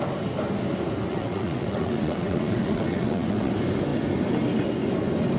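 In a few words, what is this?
tram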